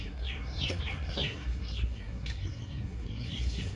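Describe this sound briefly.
Birds chirping.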